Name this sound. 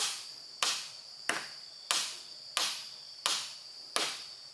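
wood chopping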